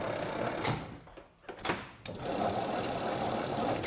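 Hand-cranked inductor of a mechanical signal box's block instruments whirring as the crank is turned, in two spells: about a second, a click and a short pause, then about two seconds more. This is block signalling being worked, as when a block command is given back to the signal box.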